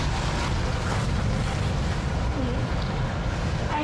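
Steady low rumble of wind buffeting the microphone, with faint voices in the background.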